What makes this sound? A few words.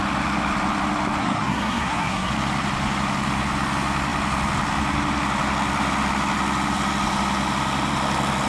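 tractor engine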